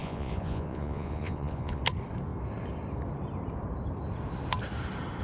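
Outdoor ambience: a steady low rush, broken by two sharp clicks about two and four and a half seconds in, with a few faint high chirps shortly before the second click.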